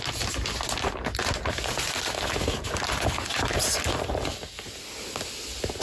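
Packaging crinkling and rustling as a pack of patterned craft paper is slid back into it. There are many quick crackles, and they die down about four and a half seconds in.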